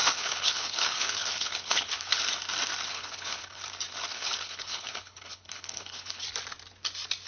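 Clear plastic zip-top bag crinkling as a hand shakes it and rummages among the folded paper slips inside. Near the end come a few sharper, sparser paper crackles as one slip is drawn out and unfolded.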